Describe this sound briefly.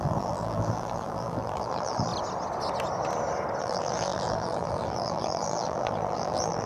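A large flock of swallows twittering, with a dense continuous chatter of short high chirps, over a steady rushing background noise.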